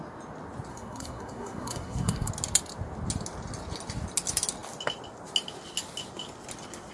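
Metal climbing hardware, carabiners and quickdraws on a harness rack, clinking and jangling in scattered sharp clicks as a climber moves up the rock on lead, over a steady background rush.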